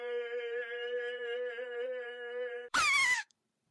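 A man's long, loud held shout on one steady pitch with a slight wobble, breaking off about three seconds in. It is followed by a half-second, very loud, piercing shriek that falls in pitch: a jump-scare scream.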